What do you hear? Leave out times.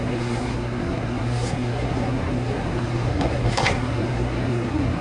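A steady low mechanical hum, like a room fan or air conditioner, with a few faint scraping strokes of a cartridge razor drawn over a lathered scalp.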